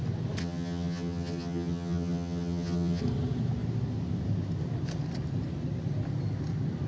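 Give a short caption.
Car keys and keyring jangling at the ignition lock of a Suzuki Mehran as the key is worked in it: light metallic clicks in scattered clusters over a steady low hum.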